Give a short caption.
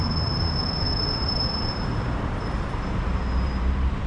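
City street traffic: cars and buses passing with a steady rumble.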